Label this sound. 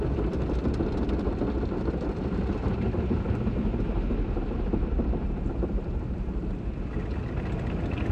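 car wash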